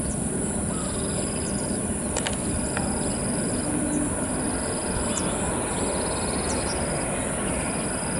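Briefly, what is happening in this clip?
Insects trilling.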